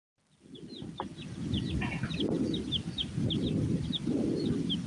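Chickens clucking, with a small bird chirping repeatedly in quick short notes, starting just under a second in after silence. Two sharp clicks come from the key at the motorcycle's ignition lock.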